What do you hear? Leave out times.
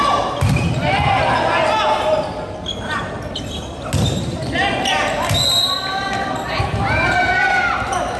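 A volleyball rally in a large indoor gym: the ball is served and struck with sharp slaps against a reverberant hall.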